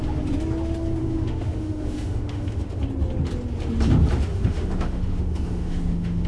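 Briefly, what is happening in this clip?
Scania OmniLink three-axle bus with a biodiesel engine, heard from inside the cabin.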